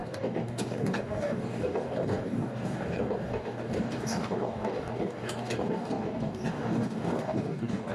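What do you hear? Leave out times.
JR Kyushu 787 series electric train running at speed, heard from inside the passenger car: a steady rumble of wheels on rail with frequent sharp clicks.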